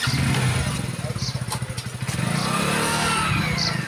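A motorcycle engine running close by, its hum starting just after the beginning and growing louder in the second half, with a falling whine near the end.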